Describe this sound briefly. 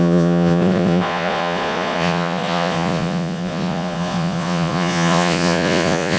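R5-class rally cars, a Škoda Fabia R5 and a Hyundai i20 R5, at full attack on a gravel stage: engines revving hard, the pitch climbing and dropping through gear changes and lifts as each car passes.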